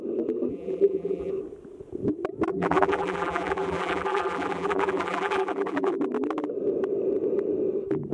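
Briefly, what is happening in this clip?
Underwater noise in a swimming pool: a steady low hum under a rushing noise that thins out now and then, with scattered sharp clicks and knocks.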